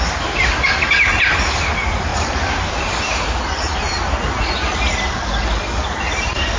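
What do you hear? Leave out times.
Outdoor ambience: wind rumbling on the microphone.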